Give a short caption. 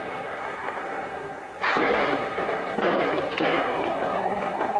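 Heavy gunfire.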